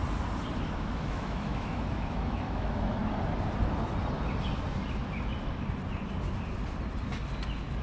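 Steady city street background, mostly a low traffic rumble, with a few faint high chirps around the middle.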